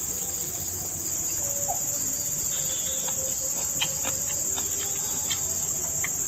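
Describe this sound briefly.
Steady, high-pitched chorus of insects such as crickets, with scattered faint clicks and ticks over it.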